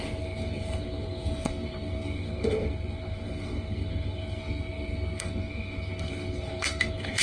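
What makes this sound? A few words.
blowing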